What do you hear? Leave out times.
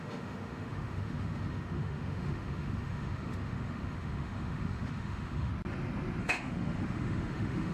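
Shantui DH17C2 bulldozer's diesel engine running steadily while working, its low sound shifting a few times.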